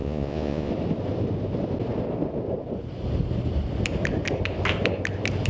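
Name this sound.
motorcycle wind noise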